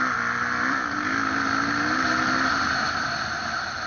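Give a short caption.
Kawasaki 450 dirt bike's single-cylinder four-stroke engine riding across a field.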